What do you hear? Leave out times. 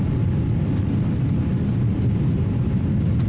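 Steady low rushing noise inside the cabin of a Boeing 787-8 airliner, the mix of jet engine and airflow noise heard from an economy seat, with no change in level or pitch.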